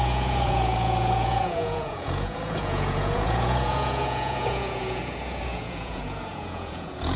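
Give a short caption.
Kubota tractor's diesel engine working under load as its front blade pushes soil, the engine note rising and falling as the load changes.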